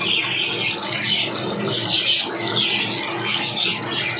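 Cauliflower and potato curry simmering in a wok, bubbling and spitting in irregular crackly bursts.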